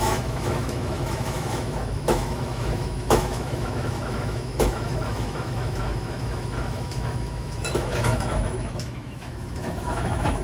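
Steady low hum of shop equipment, with three sharp knocks between about one and a half and four and a half seconds in and a short rattle about seven and a half seconds in.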